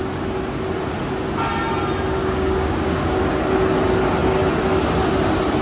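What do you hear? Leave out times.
EF81 electric locomotive pulling a train of E26 sleeper cars out of a station and rolling past, with a steady low hum under the running noise.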